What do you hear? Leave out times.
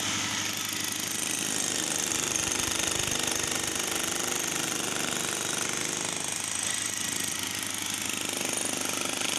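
Two corded DeWalt electric demolition hammers breaking up concrete at the same time: steady, unbroken hammering of the chisel bits into the slab.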